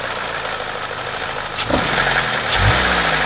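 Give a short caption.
BMW N42 four-cylinder petrol engine running with timing-chain rattle. It idles steadily.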